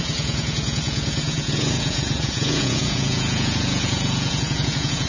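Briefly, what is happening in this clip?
Honda EX5 Dream's single-cylinder four-stroke engine, modified to 56 mm spec, running through an aftermarket exhaust with a steady pulsing idle.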